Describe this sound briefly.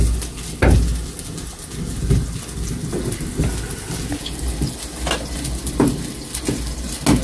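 A series of short, dull knocks.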